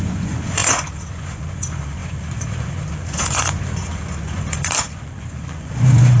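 A few sharp knocks and scrapes as a pangas catfish is chopped on a boti blade and its pieces are set into a steel bowl, over a steady low hum.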